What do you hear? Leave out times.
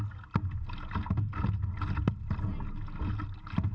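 Kayak paddling heard through a chest-mounted camera's waterproof case: a muffled, rumbling wash of water and movement with frequent knocks and splashes from the paddle strokes against the plastic hull and the water.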